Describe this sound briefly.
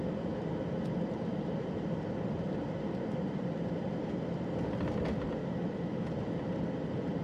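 Steady rumbling noise of a moving vehicle, unchanging throughout.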